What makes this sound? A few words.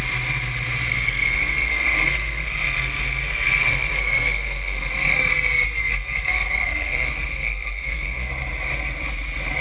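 car engine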